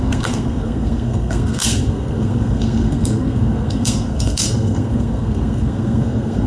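Snow crab leg shells cracking and snapping as they are pulled apart by hand: several sharp cracks, the loudest about one and a half seconds in, over a steady low background hum.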